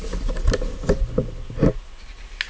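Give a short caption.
Handling noise from a small camera being picked up and carried by hand: a low rumble with scattered clicks and knocks.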